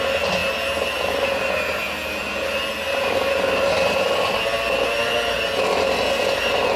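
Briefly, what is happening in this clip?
Electric hand mixer running with a steady whine, its beaters whipping butter, powdered sugar and Baileys Irish cream into frosting in a bowl.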